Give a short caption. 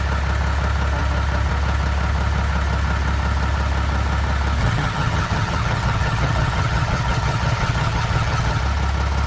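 Diesel engine of a Tata 1612 4x4 truck running steadily while the truck is stuck in deep mud, its front wheel spinning in the clay.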